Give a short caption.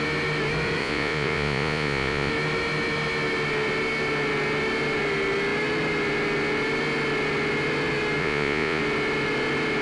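Electric motors and propellers of a small camera drone, heard from its own onboard camera: a loud, steady whine over a hum.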